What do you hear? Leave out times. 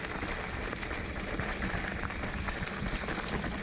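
Steady rush of wind over the microphone and rumbling tyre noise from riding down a dirt trail.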